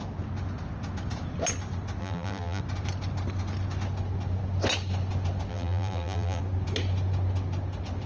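A golf club strikes a ball once with a sharp crack about four and a half seconds in. Two other sharp clicks come about one and a half and six and a half seconds in, over a steady low hum.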